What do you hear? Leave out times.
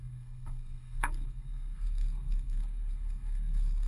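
Low, gusting rumble of wind and water aboard a sailboat under way, rising and falling in loudness, with a few sharp clicks and knocks scattered through it.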